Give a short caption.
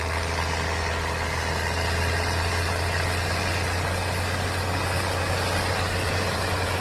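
Case IH 1455 XL's six-cylinder turbo diesel engine running steadily under load while pulling a reversible plough, growing gradually louder.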